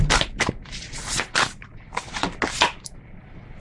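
A deck of tarot cards being shuffled by hand: quick, irregular card flicks and slaps that thin out about three seconds in.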